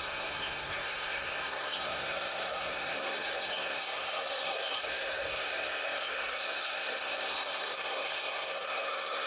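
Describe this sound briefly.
Electric drive motors and gearboxes of a Huina radio-controlled excavator whining steadily as the model works.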